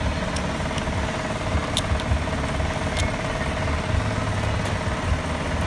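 Steady low hum of a running machine, with a faint steady tone above it, and a few light clicks of hose fittings and small parts being handled.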